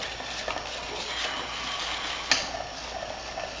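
A wire whisk stirs a dry flour mixture in a stainless steel bowl: a steady, light scraping and ticking of the wires against the metal, with one sharper click a little past halfway.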